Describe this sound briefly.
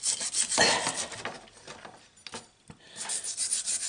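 Hand-held wire brush scrubbing a rusty adjustable wrench in a tub of liquid: bouts of rapid rasping strokes with short pauses between them.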